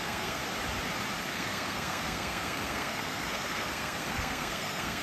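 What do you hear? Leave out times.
Water spilling over a concrete dam's gated overflow spillway and crashing into the river below: a steady, unbroken rush of white water.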